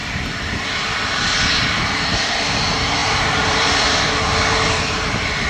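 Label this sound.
jet engine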